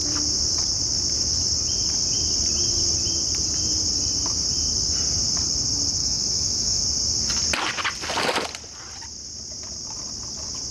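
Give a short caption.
Steady high-pitched insect chorus throughout.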